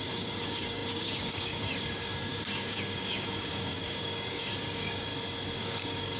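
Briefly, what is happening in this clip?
Craft knife blade scraping and picking at a small model car part.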